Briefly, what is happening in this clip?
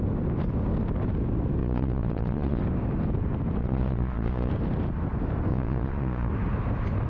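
Wind buffeting the microphone of a camera on a moving electric scooter: a dense, steady rumble.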